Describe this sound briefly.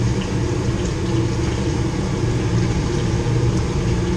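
Steady rushing, humming noise.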